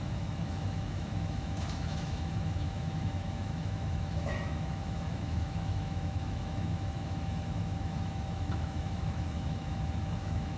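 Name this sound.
fan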